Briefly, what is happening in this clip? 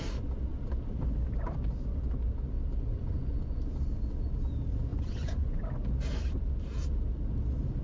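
Steady low rumble of a car's engine and tyres on a wet road, heard from inside the cabin while driving in rain, with several short sharp sounds from the street now and then.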